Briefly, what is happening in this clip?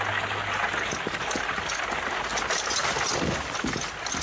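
Horse's hooves clopping in scattered, uneven beats.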